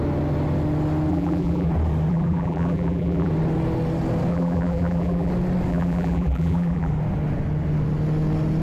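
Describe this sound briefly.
In-cabin sound of a turbocharged Subaru BRZ's flat-four engine at highway speed, droning steadily over road and wind noise. Its pitch creeps slowly up and steps down a few times.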